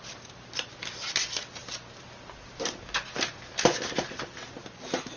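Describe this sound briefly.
Paper banknotes and clear plastic binder pouches being handled.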